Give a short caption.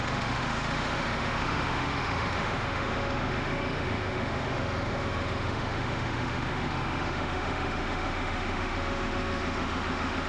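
Ford tractor engine running steadily while the tractor is put in gear and driven, heard from the driver's seat.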